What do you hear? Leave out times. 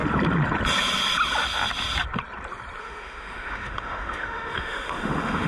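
Scuba diver breathing through a regulator underwater.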